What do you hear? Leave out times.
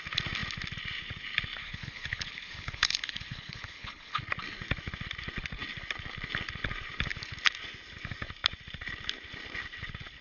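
Wind buffeting the microphone of a chest-mounted camera on a mountain bike riding fast down powder snow. The tyres hiss through the snow, and the bike gives a few sharp knocks along the way.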